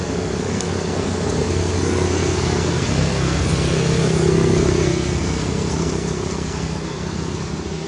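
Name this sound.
vehicle engine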